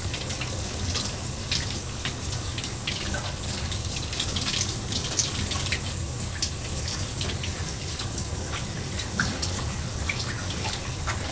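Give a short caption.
Shower spray running steadily, water splashing off a person's back and the stall walls.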